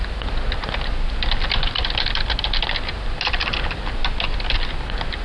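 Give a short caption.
Typing on a computer keyboard, in several short runs of key clicks with brief pauses between them.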